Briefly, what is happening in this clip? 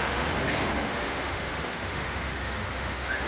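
Seawater churning and splashing against the side of a boat, a steady wash with wind rumbling on the microphone.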